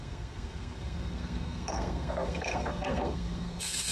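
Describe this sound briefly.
Metal tool holders clinking and clanking as one is handled and set into a HAIMER presetter's spindle.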